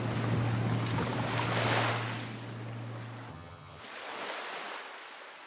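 Waves washing on open bay water, swelling and easing, with a steady low hum underneath that stops about four seconds in; the sound then fades away.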